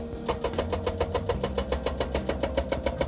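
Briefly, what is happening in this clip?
Excavator-mounted hydraulic breaker hammering rock.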